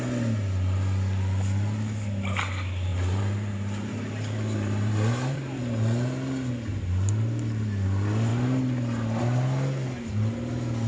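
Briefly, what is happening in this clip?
Lifted Jeep's engine revving up and down over and over under load as it crawls up a rocky climb.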